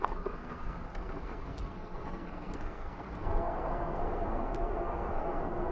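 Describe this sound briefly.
Riding noise from an electric bike: a steady rumble of wind and tyres on a bumpy trail, with small knocks.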